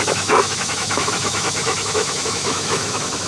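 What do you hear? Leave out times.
German shepherd dogs panting rapidly in their kennel cages.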